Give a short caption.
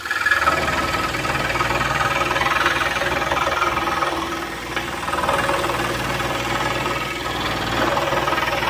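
Pegas scroll saw running, its blade cutting through 3/4-inch wood to saw the pieces of a wooden puzzle apart.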